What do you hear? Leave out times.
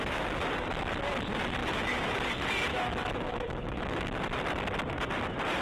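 Loud, steady wind noise on the microphone, mixed with the rumble of a bicycle rolling over paving stones and cobbles.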